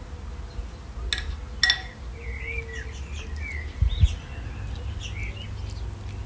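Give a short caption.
Birds chirping in short, scattered calls.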